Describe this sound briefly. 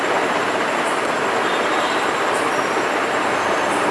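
Steady, even background hiss at a constant level, with faint scattered high ticks.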